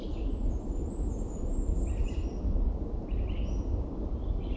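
Small songbirds calling: four short chirping phrases and a thin, high, wavering twitter, over a steady low background rumble.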